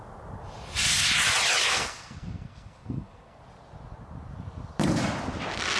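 Firework rockets: a loud hissing whoosh about half a second in as a rocket goes up, then a sharp bang about four and a half seconds in as a rocket bursts, followed by a crackling hiss from the burning stars.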